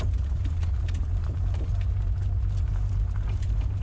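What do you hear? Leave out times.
A 1973 Datsun 240Z's straight-six engine runs at a steady low drone, heard from inside the cabin as the car creeps along unpaved road.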